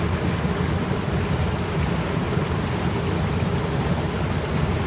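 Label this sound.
running water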